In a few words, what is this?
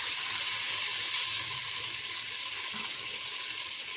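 sizzling chicken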